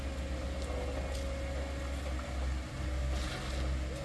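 Heavy vehicle engine running with a steady low rumble.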